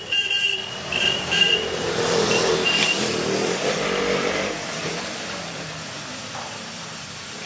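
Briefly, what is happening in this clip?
Darjeeling Himalayan Railway steam locomotive standing and blowing off steam.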